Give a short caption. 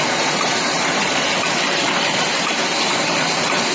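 Welded wire mesh roll machine running: a steady mechanical clatter with regularly repeating knocks and clicks from its wire feed and welding strokes as the mesh is made and wound onto a roll.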